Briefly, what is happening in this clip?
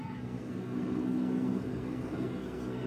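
An engine running steadily, with faint voices over it.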